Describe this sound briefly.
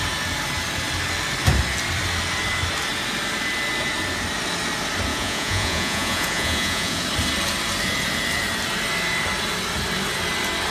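Roomba robot vacuum running steadily, a constant motor and brush noise with a thin high whine. A few sharp knocks stand out.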